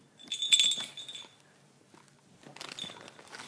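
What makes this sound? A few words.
dog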